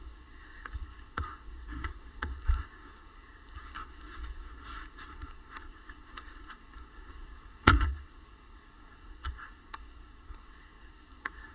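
Scattered clicks, knocks and rustles of a fallen Yamaha Super Ténéré motorcycle being handled, with one sharp, loud knock about seven and a half seconds in. The engine is not running.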